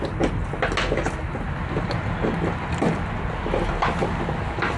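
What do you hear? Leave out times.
Renascence Bulldogge puppy chewing a raw chicken leg quarter: irregular crunches and wet chomps.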